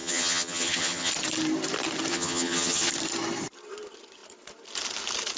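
Plastic courier mailer bag crinkling as it is pulled and torn open by hand, in irregular bursts. The sound drops away about three and a half seconds in, then quieter crinkling follows.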